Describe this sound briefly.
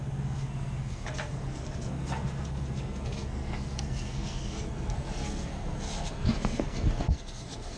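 Small metal clicks, scrapes and knocks of a brass mortise lock cylinder being unscrewed by hand from a Herculite door's aluminium lock housing.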